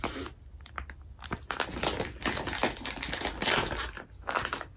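Clear plastic bag of wax melts crinkling in irregular crackles as it is handled.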